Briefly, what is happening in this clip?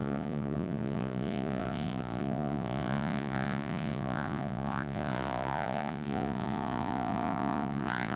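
Sport quad (ATV) engines revving hard on a dirt track, the pitch rising and falling again and again as the riders open and close the throttle through turns and jumps.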